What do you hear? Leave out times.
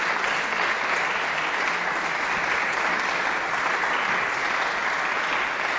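Audience applauding.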